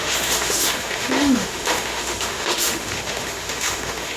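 Eating sounds from a hotpot meal with noodles: scattered soft clicks and mouth sounds, with a brief murmured voice sound about one and a half seconds in.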